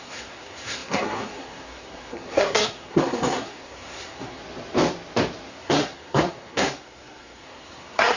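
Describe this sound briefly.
Irregular sharp knocks, taps and clatter of hand work on a wooden box at a workbench, as parts and tools are struck, set down and handled, coming in uneven clusters.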